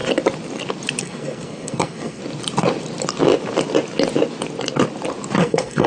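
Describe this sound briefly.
Chewing and crunching chalk close to the microphone: a dense run of small, crisp crunches and chews.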